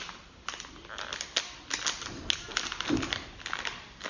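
Irregular light clicks and taps as a small accessory is handled and unwrapped from its plastic packaging, with one short low sound about three seconds in.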